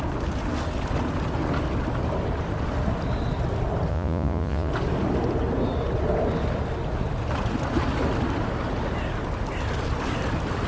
Franziska-Retzinger-Promenade, Wiesbaden, Deutschland - Plätschern des Rheins am Ufer
Plätschern des Rheins am Ufer in der nähe der Mainmündung. Fluglärm. Vogelstimmen.
11 May 2019, 14:22